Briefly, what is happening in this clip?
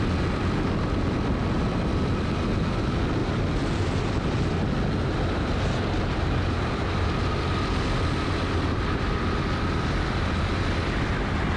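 Go-kart running flat out at about 30 mph, heard from an onboard camera: a loud, steady mix of engine and rushing noise with no let-up.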